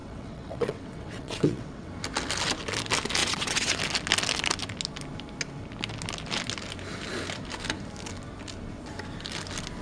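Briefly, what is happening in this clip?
Clear plastic bag around a cable crinkling as it is handled, in several rustling bursts, with small clicks and knocks from the packaging in between.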